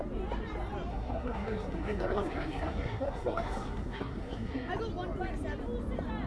Holland Park, Ilchester Pl, Kensington, London, UK - Holland Park